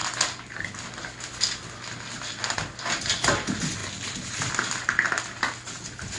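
Litter of Brittany puppies eating from a metal pan: irregular small clicks and chewing sounds, with wood shavings rustling and pattering under their paws.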